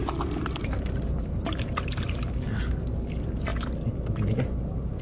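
Hands scooping and squelching wet mud in shallow muddy water, with irregular splashes, slaps and drips. A thin steady high tone runs underneath.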